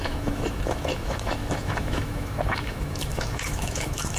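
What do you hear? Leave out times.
Biting and chewing of spicy sauce-coated fried chicken: many short crackling clicks from the crust.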